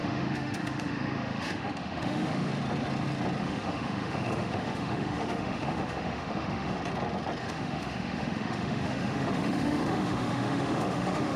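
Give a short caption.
Pasquali SB30 two-wheel walking tractor's engine running steadily under way, with scattered sharp clicks and knocks over it.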